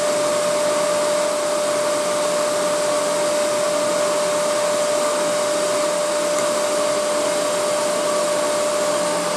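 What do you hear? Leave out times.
Electric blower running steadily.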